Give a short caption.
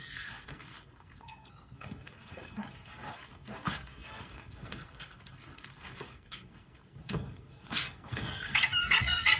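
Newborn Maltese puppies squeaking and whimpering faintly as they crawl over each other, with soft rustling of the fabric bed beneath them.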